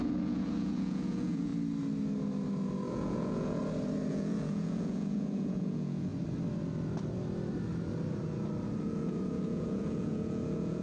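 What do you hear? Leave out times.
Motorcycle engine running steadily while under way.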